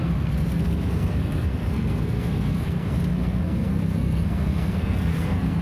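Steady low rumble of background noise, even in level throughout, with no distinct events standing out.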